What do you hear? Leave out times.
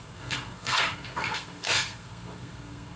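Tarot cards being handled and laid down on a table.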